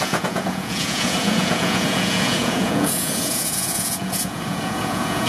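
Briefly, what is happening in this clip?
Steam-powered circular sawmill at work: a Case steam traction engine's exhaust beats fast and evenly under the load of the saw cutting hardwood.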